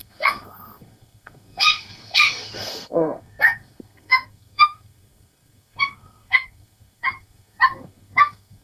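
Three-month-old Pekingese puppy yapping in play: a string of about a dozen short, high-pitched yips at roughly one a second.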